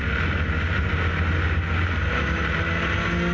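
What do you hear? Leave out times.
U-car race car's engine running hard at racing speed.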